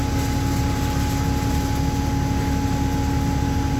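New Flyer D40LF diesel transit bus idling, heard from inside the passenger cabin: a steady low engine rumble with a constant hum over it.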